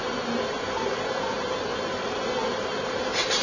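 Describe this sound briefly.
Steady recording hiss with a faint steady hum.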